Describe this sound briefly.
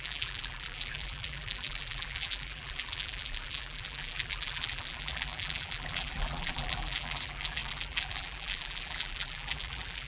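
Thunderstorm rain falling steadily: a constant hiss with scattered ticks of drops.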